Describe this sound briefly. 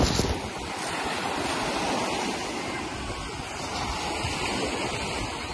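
Sea waves breaking and washing up a shingle beach, a steady rushing hiss.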